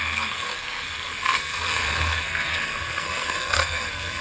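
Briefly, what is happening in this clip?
Muffled, uneven low rumble of 65cc two-stroke motocross bikes idling and moving slowly, heard through a helmet camera's housing, with faint voices around.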